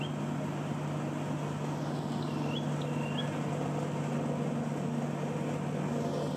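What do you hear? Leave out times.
Diesel engine of a heavy road-construction machine running steadily at close range, with short high chirps now and then.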